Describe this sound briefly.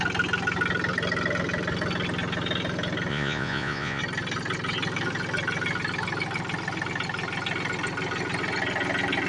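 John Deere 3036 EN compact tractor's three-cylinder diesel engine running steadily at idle.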